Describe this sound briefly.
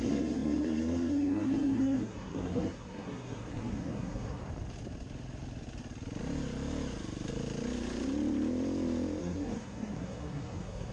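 KTM enduro dirt bike engine running under load, revving up and easing off again and again as the rider works the throttle.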